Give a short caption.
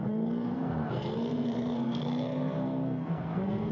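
Ford Mustang drift car sliding under power: the engine revs hard.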